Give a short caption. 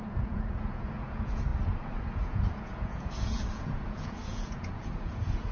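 Hands handling crocheted yarn pieces and a yarn needle: soft rubbing and rustling over a steady low rumble.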